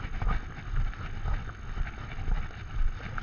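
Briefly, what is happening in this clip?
Walking steps jolting a chest-worn camera.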